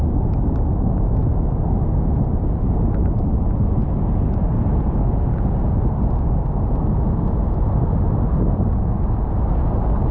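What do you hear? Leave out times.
A car driving on wet city streets: a steady rumble of road and tyre noise on rain-soaked pavement.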